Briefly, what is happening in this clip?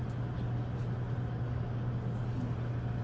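Room tone: a steady low hum with an even hiss over it.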